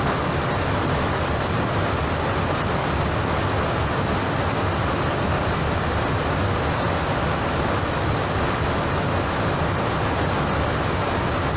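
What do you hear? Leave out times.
Steady, unbroken rushing noise with two faint high steady tones in it.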